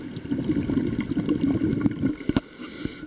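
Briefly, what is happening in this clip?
Scuba regulator exhaust bubbles heard underwater.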